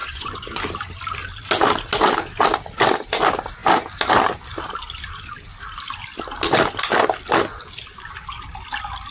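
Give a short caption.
Cut cassava pieces being washed in a steel bowl: water sloshing and splashing as the pieces are rubbed and the water is tipped off into a plastic basin. It comes in runs of quick splashes.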